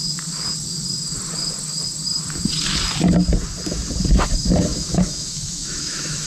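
Forest insects chirping steadily in an even pulse of about four chirps a second. A handful of footsteps on the trail about three to five seconds in are the loudest sounds.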